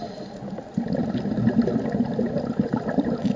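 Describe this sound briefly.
A scuba diver breathing through a regulator, heard underwater.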